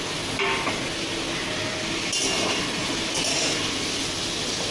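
Onions, green chillies, potatoes and long beans sizzling as they fry in a steel wok, stirred with a metal spatula that knocks against the pan three times.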